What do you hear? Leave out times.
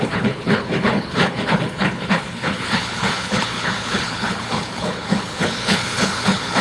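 Steam tank locomotive pulling away with a train of coaches: a steady rhythm of sharp chimney exhaust beats over a hiss of steam, growing louder as it comes past.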